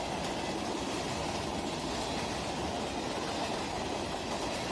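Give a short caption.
Covered hopper cars of a fast freight grain train passing at speed: a steady rumble with the clatter of steel wheels on the rails.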